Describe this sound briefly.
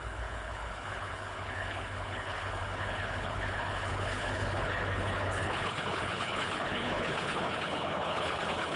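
VIA Rail diesel-hauled passenger train approaching and passing. The locomotive's engine drone grows steadily louder.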